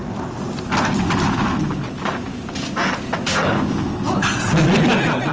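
Indistinct talking in a meeting room, broken by several sharp thumps and rustling knocks.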